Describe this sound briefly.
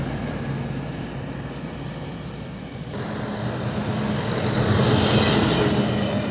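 Highway traffic passing: motorcycles, auto-rickshaws and a truck go by one after another, each rising and fading, over a steady engine hum.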